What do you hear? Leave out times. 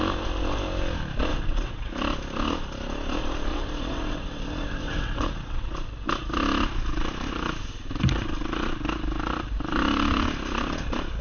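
Kawasaki KX450 dirt bike's single-cylinder four-stroke engine running under throttle, rising and falling as the rider accelerates and eases off on the trail. Clatter and rattling from the bike over rough ground comes through.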